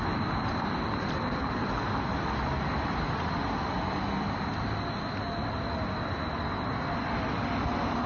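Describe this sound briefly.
Steady rush of road traffic.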